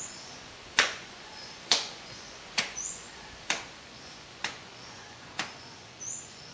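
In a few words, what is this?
slaps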